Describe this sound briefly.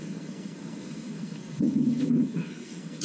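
Hands working with small parts and tools on a wooden desk, over a steady low hum.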